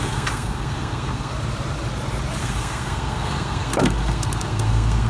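A knife cutting through a plucked chicken's leg at the knuckle joint, with one sharp snap a little over three and a half seconds in as the joint is cut through. A steady low rumble runs underneath.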